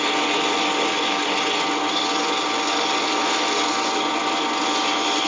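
Wood lathe motor running at a steady speed with a steady whine, spinning a cloth buffing wheel, as a wooden tool handle is pressed against the buff with a steady hiss.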